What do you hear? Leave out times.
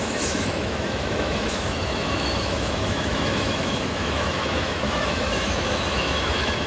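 CSX intermodal freight train's double-stacked container cars rolling past, making a steady noise of wheels on the rails.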